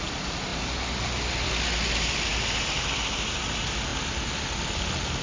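Heavy rain with a truck passing slowly on the wet road: a low engine rumble under a steady hiss of rain and tyres through water. The hiss swells about one and a half to two and a half seconds in as the truck goes by.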